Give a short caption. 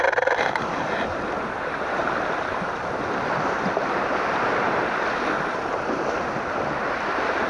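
Strong gusty wind buffeting the microphone, rising and falling in gusts, with waves lapping at the water's edge.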